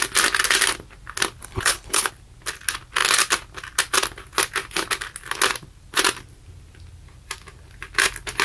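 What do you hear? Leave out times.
LEGO-brick 3x3 puzzle cube being turned fast by hand during a timed solve: irregular bursts of plastic clicking and scraping with short pauses between. The layers keep catching and locking up.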